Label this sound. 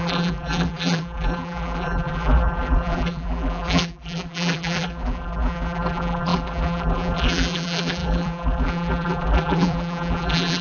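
impact driver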